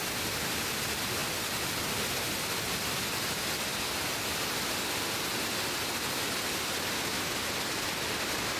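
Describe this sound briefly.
Waterfall in heavy spring snowmelt flow: a loud, steady rush of whitewater that barely changes.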